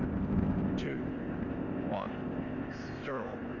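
Space Shuttle Atlantis's three liquid-fuel main engines firing at ignition on the launch pad: a dense, steady roar with a single sharp crack about a second in.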